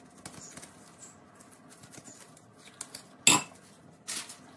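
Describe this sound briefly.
Stainless steel cookie scoop clinking and clicking against a glass mixing bowl as dough is scooped.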